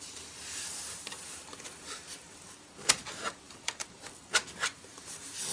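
Handling noise from a plastic laptop case being moved on a cloth mat: a soft rustle, then about five sharp clicks and taps a little over halfway through.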